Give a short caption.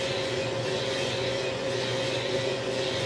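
Small drum coffee roaster running during a roast: a steady mechanical hum from its drum motor and fan, with two held tones and an even rush of air.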